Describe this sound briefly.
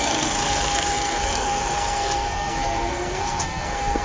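Electric linear actuator motor running with a steady whine as it swings the wooden coop door.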